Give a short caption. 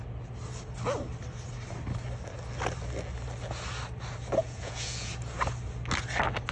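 Hands handling the pages of a large art book: soft paper rubs and rustles here and there.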